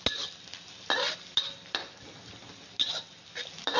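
Chopped garlic sizzling in hot oil in a wok, stirred with a wooden spatula that scrapes and knocks against the pan in short strokes every half second to a second.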